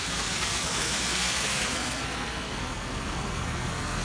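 Trucks driving through floodwater on a road, their wheels throwing up a rushing spray of water over a low engine rumble; the splashing swells about a second or two in as the nearest truck comes close.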